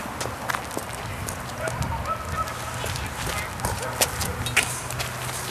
Srem, Zurawia Road - pebble pass
a lazy walk on a windy spring afternoon around apartment construction yards . a pebble tangled between the feet so we kicked it a few times on the road and it eventually ended up in a water drain. a pile of bricks caught my attention. grainy sound of bricks being slid against each other. deep in the background Sunday ambience of the town - kids playing serenely, ambulance darting across, motorcycles roaring...
Srem, Poland, 20 April 2014